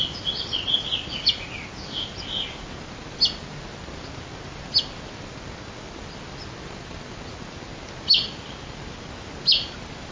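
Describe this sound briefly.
Finches chirping.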